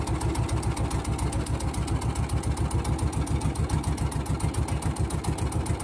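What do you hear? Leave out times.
A small wooden fishing boat's inboard engine running steadily, with a fast, even beat of firing strokes.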